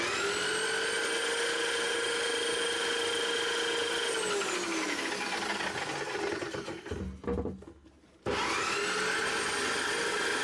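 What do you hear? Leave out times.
Electric drill spinning a circular saw blade in a homemade table saw.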